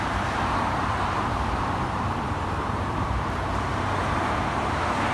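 Steady city traffic noise, an even hiss over a low hum.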